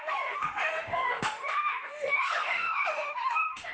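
Excited children's voices shouting and laughing over one another, with a sharp slap about one and a half seconds in and a few lighter smacks.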